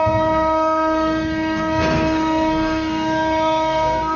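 Diesel locomotive's horn, most likely M5c 782's, sounding one long steady blast at a single pitch. It is heard over the rumble of the running train, with a brief rush of noise about two seconds in.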